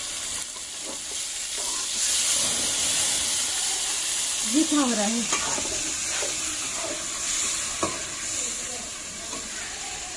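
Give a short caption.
Curry masala of tomatoes, onions and green chillies frying and sizzling in an aluminium karahi over a wood fire: a steady high hiss.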